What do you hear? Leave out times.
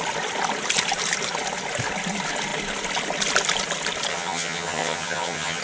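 A small creek trickling and splashing over rocks close to the microphone, a steady rush with small splashes.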